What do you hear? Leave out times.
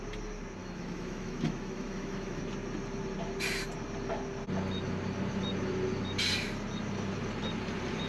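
Garbage truck's diesel engine running, heard from inside the cab.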